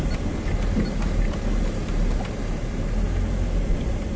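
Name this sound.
truck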